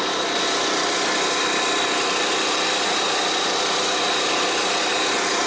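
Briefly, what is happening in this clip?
Small engine of a riding crop sprayer running steadily at a constant speed while it drives and sprays, with a steady high-pitched whine over the engine note and a dense hiss.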